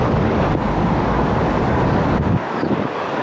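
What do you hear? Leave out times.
Steady rushing of wind on the microphone over a background hum of city traffic.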